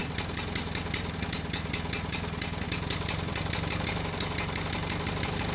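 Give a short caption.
Small engine running at a steady idle with a fast, even knocking beat, starting abruptly, heard as the engine of a homemade toy crawler bulldozer.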